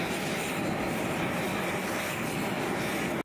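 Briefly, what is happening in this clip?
A small round file stroking quickly back and forth in the serration notches of a stainless steel knife blade, in three or four runs with short pauses, the blade giving a steady ringing tone under the strokes.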